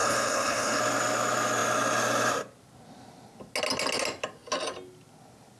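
Mahlkönig E65S GBW espresso grinder's motor and 65 mm flat burrs running, grinding coffee beans into a portafilter with a steady hum and rasp, and cutting off abruptly about two and a half seconds in when the programmed dose weight is reached. About a second later comes a short clatter of metal clicks and knocks as the portafilter is lifted off the grinder's forks and set down.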